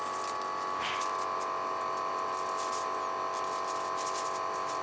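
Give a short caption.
Steady machine hum with several fixed pitches, with a few brief clicks and rustles of gloved hands tying a plastic cable tie around metal rods on aluminium foil.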